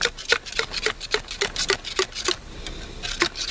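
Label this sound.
ramrod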